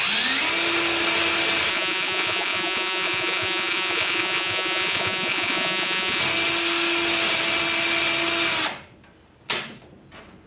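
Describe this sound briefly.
Cordless drill drilling a bolt hole through the spreader's wooden door frame.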